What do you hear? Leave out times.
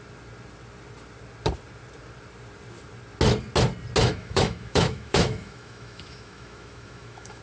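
One knock.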